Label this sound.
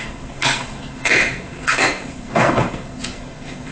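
trading cards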